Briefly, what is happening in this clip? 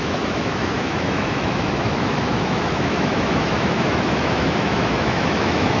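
Raging whitewater rapids of the Spokane River rushing steadily, a continuous loud wash of water noise.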